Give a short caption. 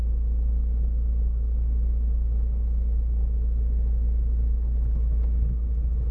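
Car cabin noise while driving on a broken, patched asphalt road: a steady low rumble of engine and tyres.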